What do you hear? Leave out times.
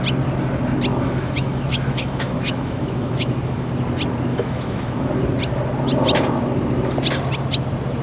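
A flock of swallows chirping: many short, high chirps at uneven intervals, over a steady low hum.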